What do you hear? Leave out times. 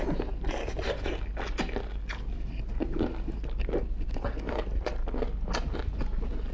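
Close-miked chewing and biting of spicy boneless chicken feet, with many sharp, irregular crunches from the cartilage.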